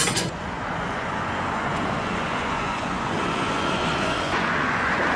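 Steady rushing background noise without any clear tone, stepping up slightly about four and a half seconds in.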